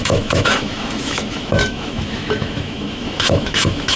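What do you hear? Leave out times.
Chinese cleaver chopping garlic, ginger and green peppers on a thick wooden stump chopping block: rapid, even knocks of the blade striking the wood, in long runs broken by short pauses.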